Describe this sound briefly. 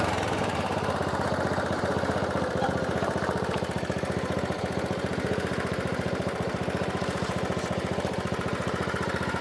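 Small dirt bike's engine running under the rider, revving up and easing off in several swells as it rolls over gravel.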